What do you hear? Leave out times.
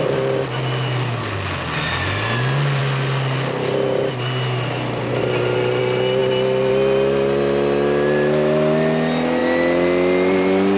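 Tuned classic Mini's A-series four-cylinder engine heard from inside the car, revving hard under acceleration: long, slowly rising pulls in gear.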